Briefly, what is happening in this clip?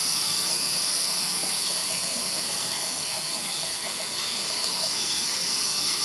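Steady chorus of insects.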